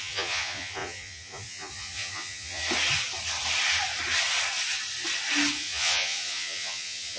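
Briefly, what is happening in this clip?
Wooden spatula stirring fried chicken koftas through thick masala in a metal pan, with short scrapes and knocks against the pan.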